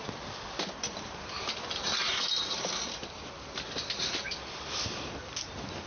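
Metal-framed folding camp chair being turned and shifted on brick paving, with a few sharp knocks and a scraping stretch about two seconds in, over a steady low rumble.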